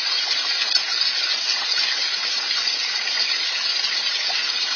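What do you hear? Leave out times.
Small garden pond fountain splashing steadily: an even, unbroken hiss of running water.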